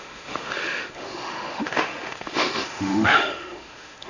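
A young brown bear shifting about in straw against its cage bars, with short breathy bursts and a brief low voiced sound about three seconds in.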